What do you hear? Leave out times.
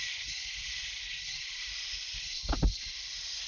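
Homeasy LK2800 multi-head rotary electric head shaver running over the scalp, a steady high hiss of its blades cutting through about a week's growth of hair.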